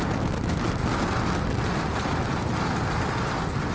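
SpaceX Starship's Super Heavy booster climbing on its 33 Raptor engines at full thrust: a steady, crackling rumble of rocket exhaust that eases slightly in level.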